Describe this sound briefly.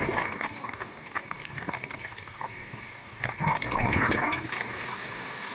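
Scuba diver's exhaled bubbles rumbling and gurgling past the underwater camera in four long bursts, with a steady low hiss of water between them.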